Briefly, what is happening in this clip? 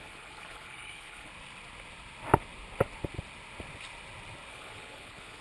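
Steady rushing of river water over rocks and small cascades.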